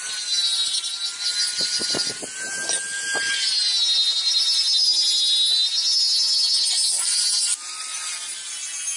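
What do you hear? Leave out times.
Electric angle grinder with a thin cut-off disc cutting into a steel knife blade: a steady high motor whine over the hiss of the disc on the steel.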